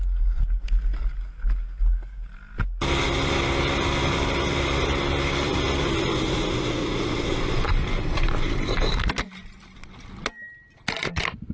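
Quad (ATV) crash sounds from onboard cameras: heavy wind rumble and knocks as a quad tumbles. After a cut about two and a half seconds in, an ATV engine runs steadily, louder for a stretch, then gives way to sharp knocks and thuds as it crashes.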